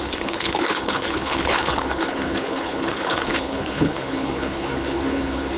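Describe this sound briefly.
Foil trading-card pack wrapper crinkling and tearing as it is handled and opened, in irregular rustles.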